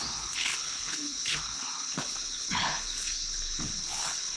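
A steady high-pitched insect drone, with several short knocks and rustles as potted plants in plastic pots are handled and set down.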